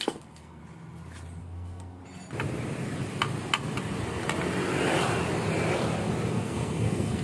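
A motor vehicle engine running steadily, starting suddenly about two and a half seconds in, with a few sharp metallic clicks over it as the muffler is fitted onto the scooter.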